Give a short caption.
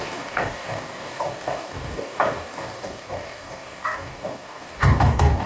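A spoon stirring in a metal cooking pot on a gas stove, clinking and knocking against the pot now and then.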